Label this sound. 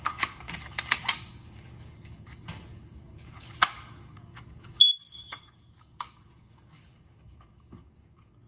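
smoke alarm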